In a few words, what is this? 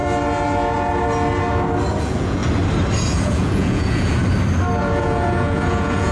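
train horn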